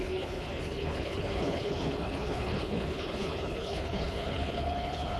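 Inside a C151 metro train fitted with permanent-magnet synchronous traction motors, slowing along a platform: a steady electric whine from the motors over a low rumble from the running gear. A thin tone climbs slightly in pitch in the second half.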